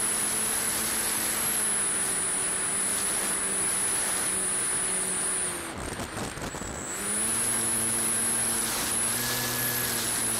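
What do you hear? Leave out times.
Electric motor and propeller of a Flyzone Switch RC plane, heard from its onboard camera under steady wind rush.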